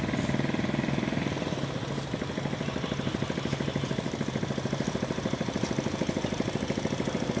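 A small engine idling steadily, with a fast, even throb.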